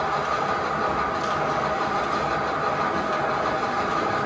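H0-scale model freight train running along the layout: a steady, even hum.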